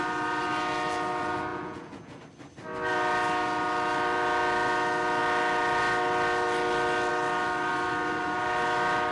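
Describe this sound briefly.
Train horn sounded in three long blasts.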